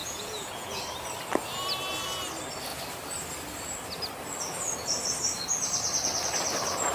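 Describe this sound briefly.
Sheep bleating now and then.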